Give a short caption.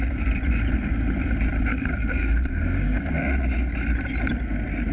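All-terrain vehicle engine running steadily while riding along a dirt trail, heard close from on board.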